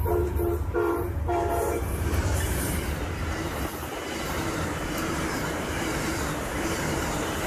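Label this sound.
passenger train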